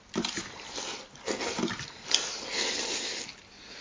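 Instant noodles in broth being slurped by two people eating fast: a run of short hissing slurps, then a longer slurp about two and a half seconds in, with one sharp click just before it.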